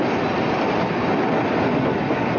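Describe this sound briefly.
A Sangi Railway 270 series narrow-gauge electric train approaches slowly and rolls past, growing steadily louder.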